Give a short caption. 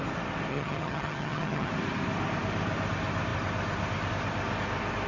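A steady low mechanical hum, like an engine idling, growing slightly louder.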